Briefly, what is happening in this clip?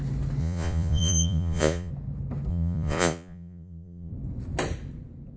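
A door's metal lever handle and latch clicking as the door is opened.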